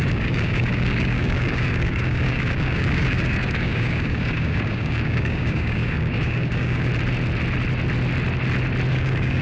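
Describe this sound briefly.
Motorcycle engine running steadily at road speed, its engine note stepping in pitch a few times, under heavy wind noise buffeting the onboard camera's microphone.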